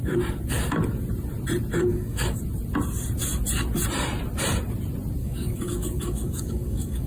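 Hand chisel paring thin shavings off the corner of a hardwood face frame to shape a round over: a series of short scraping cuts, the loudest just before four and a half seconds in. After that only faint rubbing as fingers run over the shaped edge.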